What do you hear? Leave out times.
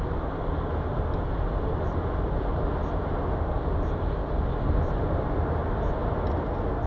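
Steady road and engine noise heard from inside a car driving at speed on a motorway.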